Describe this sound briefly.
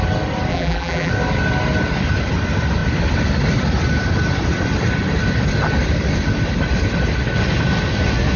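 Freight train of tank cars rolling past at steady speed: an even rumble and rapid clatter of steel wheels on the rails, with a faint steady high-pitched ring underneath.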